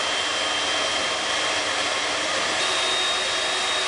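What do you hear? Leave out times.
Electric hand mixer running steadily, its beaters whipping egg whites up to soft peaks.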